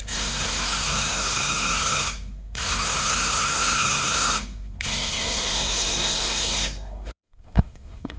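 Small electric motor driving a LEGO Technic gear train at speed: a steady whirring whine that runs in three spells of about two seconds each, with short stops between. A few sharp clicks and knocks come near the end.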